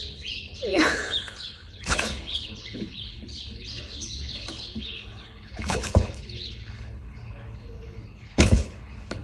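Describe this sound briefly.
Sharp thuds on a cardboard box with holes in its top as a husky bumps at it with its muzzle during a whack-a-mole game, four or five knocks spread out.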